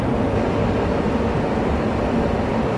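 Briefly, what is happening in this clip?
Steady hum and low rumble of a stationary MTR M-Train electric train standing at the terminus platform, its onboard equipment running with no change throughout.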